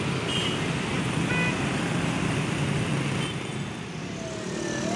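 Steady city road traffic heard from a moving motorcycle, with motorbikes and cars all around. Near the end a siren starts to wail, rising in pitch.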